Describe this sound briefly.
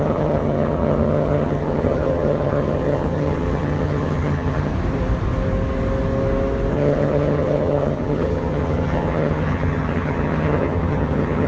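Car engine pulling on a freeway.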